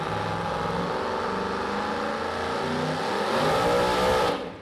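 Modified two-wheel-drive pulling truck's engine at full throttle hauling the sled, its note climbing higher near the end, then dropping away suddenly about four and a half seconds in.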